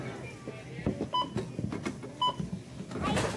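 Checkout barcode scanner beeping three times, about a second apart, as items are scanned, with clatter and rustling of goods being handled between beeps.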